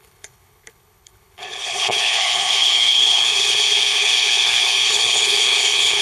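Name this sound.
rotary tool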